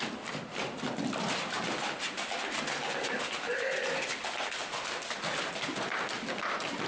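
Hooves of a cantering horse on sand footing: a quick, irregular run of soft thuds. A short tonal call sounds briefly about three and a half seconds in.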